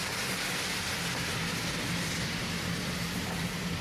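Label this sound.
steam locomotive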